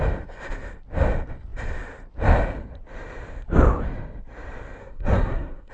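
A man panting hard, a rapid run of heavy breaths in and out, the strongest every second or so, from the exertion of heaving a fallen motorcycle back upright.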